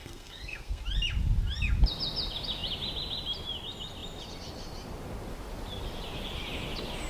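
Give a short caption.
Birds chirping and calling over a steady outdoor hiss.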